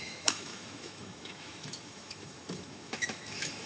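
Badminton rally in an arena: a few sharp racket hits on the shuttlecock, the sharpest about half a second in, with short high squeaks of shoes on the court.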